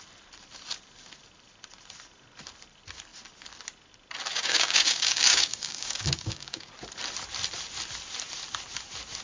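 Baking parchment crinkling and rustling as it is handled. It is faint at first, turns loud and sudden about four seconds in as a sheet is laid down, then goes on as softer rustling while a clothes iron slides over the paper.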